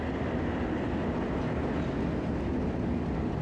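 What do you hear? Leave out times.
Freight train led by Alco diesel locomotives passing close by, with the engines running and steel wheels rolling over the rails.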